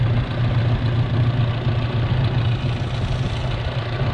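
Alfa Romeo Nord twin-cam four-cylinder engine idling steadily.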